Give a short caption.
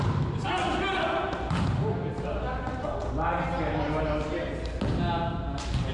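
A volleyball being struck and bouncing on a gym floor: several sharp slaps and thuds echoing in a large hall.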